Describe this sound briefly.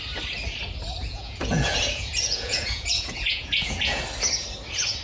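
Birds chirping and calling.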